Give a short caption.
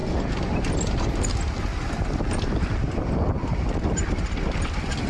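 A mountain bike rolling fast downhill on a dirt trail: a steady rush of wind over the microphone and knobby tyres on packed dirt and loose stones, with many small clicks and rattles throughout.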